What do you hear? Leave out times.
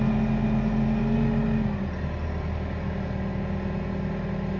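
Genie GTH-5519 telehandler's engine running steadily.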